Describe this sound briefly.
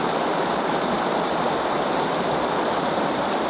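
River water rushing steadily past, an even unbroken rush of flowing current.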